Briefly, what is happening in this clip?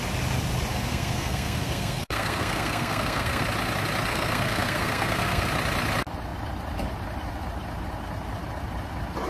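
Fire engines running at idle, a steady engine hum with a hiss of noise over it. The sound changes abruptly several times.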